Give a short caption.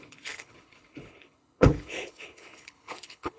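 Car doors opening and shutting with clicks and knocks as people climb out of a parked car.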